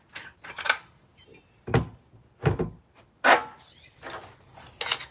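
Metal clicks, scrapes and a few dull knocks as a Silencerco Hybrid 46M suppressor is unscrewed and taken off a .300 Blackout AR carbine: about six separate sounds, with a longer scrape about three and a half seconds in.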